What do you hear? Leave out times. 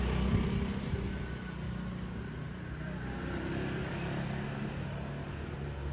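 Motor scooters riding past close by on a narrow street, their small engines humming.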